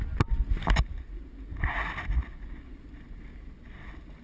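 Two sharp knocks about half a second apart, then a short soft scrape, in a small aluminium boat.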